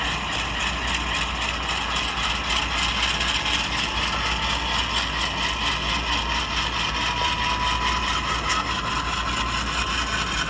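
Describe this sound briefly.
HO-scale model freight train of covered hopper cars rolling slowly on a curve: a steady rolling rattle of metal wheels on the track with rapid, even clicking, and faint whines that slowly rise in pitch.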